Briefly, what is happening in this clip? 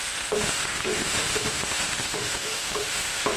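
A paratha frying in butter on a flat tawa griddle over a gas burner, sizzling steadily. Now and then a spoon scrapes and taps across the bread as it spreads the butter.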